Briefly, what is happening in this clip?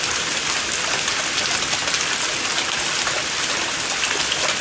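Waterfall: water falling and splashing onto rock, a steady even rush with fine droplet splashes scattered through it.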